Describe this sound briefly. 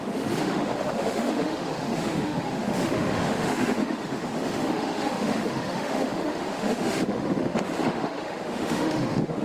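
Norfolk Southern double-stack container freight train rolling past close by: a steady, loud rumble of steel wheels on rail with a continuous irregular clickety-clack as the wheels pass over the rail joints.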